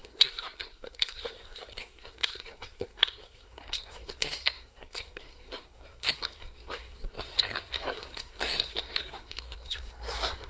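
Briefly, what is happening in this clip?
Close-miked chewing and biting of a person eating braised pig trotter and pig intestines: a dense, irregular run of mouth clicks and crunches.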